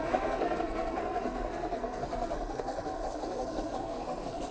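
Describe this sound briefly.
The small electric drive motor and gearbox of a 1/12-scale MN128 Jeep Rubicon RC crawler whining steadily as it drives over dirt and gravel.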